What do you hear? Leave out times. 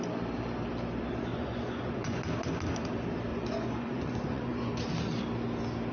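Metal slotted spoon clinking and scraping against a stainless mesh strainer while drained fruit cocktail is scooped out.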